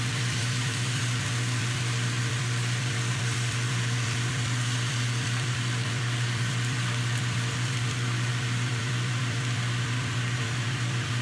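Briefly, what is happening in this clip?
Steak sizzling steadily in a frying pan over a gas burner, an even hiss, under a constant low hum.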